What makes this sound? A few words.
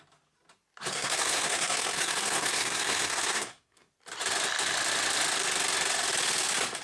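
reciprocating saw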